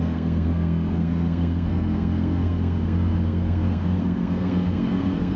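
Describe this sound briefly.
Boeing 787-8 airliner running on the ground beside its tug.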